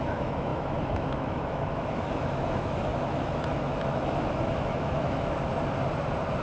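Steady road and engine noise inside a moving tractor-trailer's cab, an even rumble with no breaks.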